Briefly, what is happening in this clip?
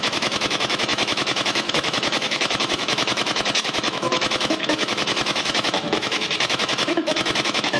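SB7 spirit box, with its telescopic antenna extended, sweeping rapidly through radio frequencies.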